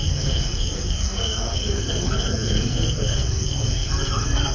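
Insects, crickets by the sound of it, chirping in a steady pulsing chorus, with faint voices in the background.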